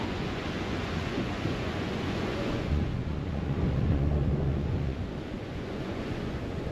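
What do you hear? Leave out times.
Wind buffeting the microphone over the rush of water churned by a moving harbour ferry.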